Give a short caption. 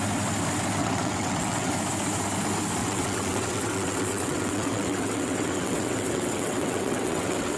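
FMWORLD WD 102pro rice combine harvester running steadily under load as it cuts rice. Its engine drone is blended with the noise of the header reel and cutter bar working through the crop.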